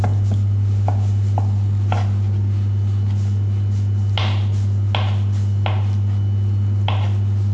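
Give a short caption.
A small paring knife dicing hard-boiled eggs on a plastic cutting board.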